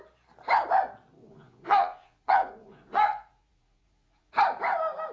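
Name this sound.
rooster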